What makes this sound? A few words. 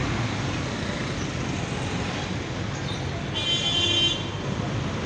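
cat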